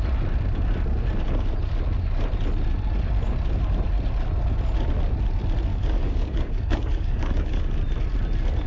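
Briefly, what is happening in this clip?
Steady wind rumble buffeting a GoPro's microphone while riding a fixed-gear bicycle, over a hiss of tyre and street noise.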